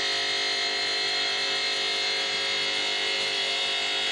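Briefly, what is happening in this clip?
Diamond blade of a CNC five-axis bridge saw cutting a stone slab, a loud steady high-pitched whine with a lower hum beneath it.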